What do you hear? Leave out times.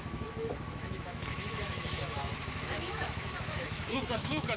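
Voices talking over the steady running of the small engine of an antique-style amusement-ride car.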